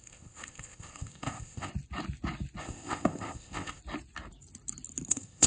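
Flat-blade screwdriver scraping and prying at the corroded brass contacts of an old ceramic lamp socket in quick repeated strokes, about four a second, then a few sharp metallic clicks near the end, the last one loudest.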